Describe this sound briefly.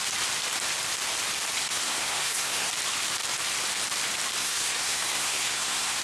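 Steady rain falling on a surface: a dense, even hiss with scattered sharp ticks of individual drops.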